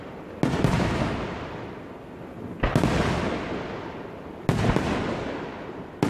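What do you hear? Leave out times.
Aerial firework shells bursting.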